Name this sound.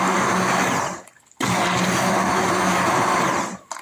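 immersion blender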